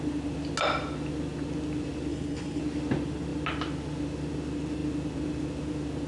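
A single sharp clink of kitchenware about half a second in, ringing briefly, followed by two faint ticks, over a steady low hum.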